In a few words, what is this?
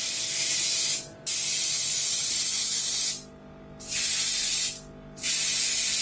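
spray paint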